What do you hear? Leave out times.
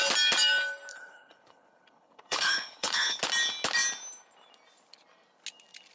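1911 pistol firing .45 ACP at steel targets.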